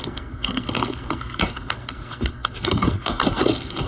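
Clear plastic wrap being peeled and pulled off a hard plastic stand, with irregular small crackles and clicks as the film and the plastic are handled.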